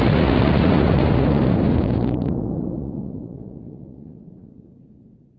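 An explosion blowing apart a hanging violin-shaped stringed instrument: one sudden loud blast about a third of half a second in, then a long rumble that fades slowly away over the next five seconds.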